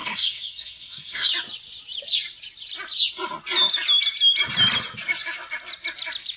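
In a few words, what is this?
bird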